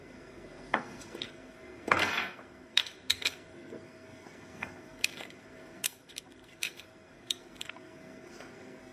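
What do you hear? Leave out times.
Metal parts of a car's aluminium accessory-belt tensioner clinking and scraping as they are handled and worked apart by hand: irregular sharp clicks and clinks.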